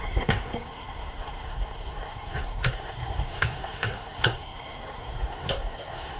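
A handful of sharp, light metal clicks at irregular intervals over a faint steady hiss. This is small metal-on-metal contact on a clip-clamped bit cheek while a gas torch flame plays on it during soft soldering.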